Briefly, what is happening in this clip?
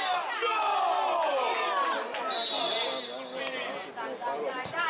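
Football players and spectators shouting over one another on the pitch.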